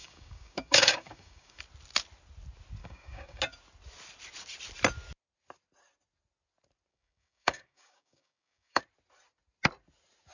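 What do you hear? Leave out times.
Knife and cleaver chopping raw lamb on a wooden cutting board.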